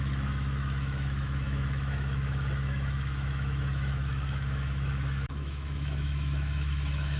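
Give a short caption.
Boat engine towing a small fishing skiff.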